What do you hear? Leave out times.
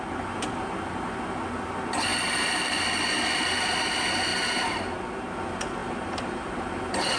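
Engine lathe's gearbox humming steadily while the carriage's rapid-traverse motor whines in four bursts as the traverse lever is worked.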